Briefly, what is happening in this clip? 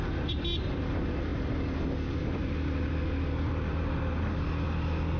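Yamaha FZ-X motorcycle's single-cylinder engine running at a steady cruise while riding, a constant low engine hum.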